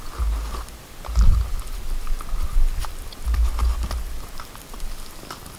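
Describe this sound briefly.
Scattered light clicks and taps, with a few short low rumbles.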